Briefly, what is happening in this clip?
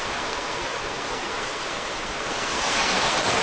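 Small waves washing onto a pebble beach: a steady wash of surf.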